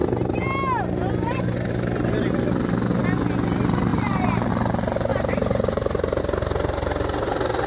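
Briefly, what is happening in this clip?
Helicopter flying low nearby.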